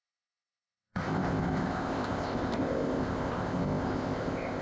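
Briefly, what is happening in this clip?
Steady low engine rumble of a train at the station, with general background noise.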